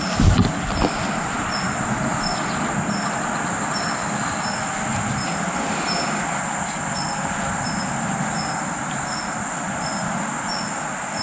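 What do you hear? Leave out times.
Crickets chirping in the background.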